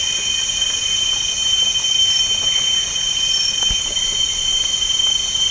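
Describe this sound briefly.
Tropical rainforest insect chorus.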